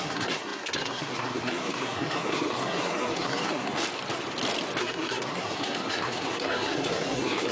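Boeing 757 rolling out on the runway after touchdown, heard inside the cockpit: a steady rumble of engines, airflow and tyres, with irregular short knocks as the wheels roll over the runway surface.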